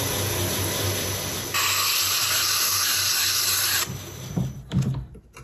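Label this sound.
sanding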